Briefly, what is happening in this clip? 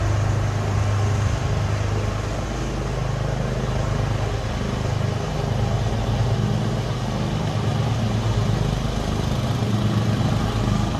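Small gasoline engines of a Craftsman 12.5 hp riding lawn tractor and the 13.5 hp engine of a towed 60-inch Swisher pull-behind mower running steadily while mowing long grass, growing slowly louder as the rig comes closer.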